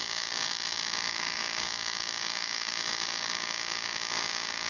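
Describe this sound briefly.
AC TIG welding arc on aluminium, buzzing steadily.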